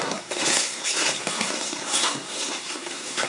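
Rustling and scuffing of a drawstring bag as a hand rummages inside it, with irregular small scrapes and taps.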